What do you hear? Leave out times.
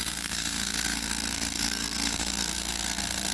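Gasparin GM 120 CO2 model-aircraft engine running on gas from a hand-held CO2 tank and spinning its propeller: a steady mechanical buzz.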